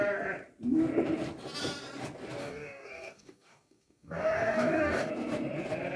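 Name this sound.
lamb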